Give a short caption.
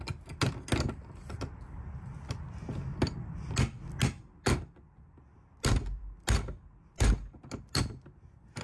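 A crowbar repeatedly whacking a laminated steel padlock on a metal hasp.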